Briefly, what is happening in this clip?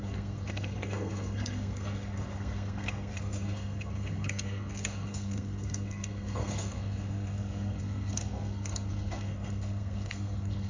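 Scattered sharp clicks, irregularly spaced, over a steady low hum.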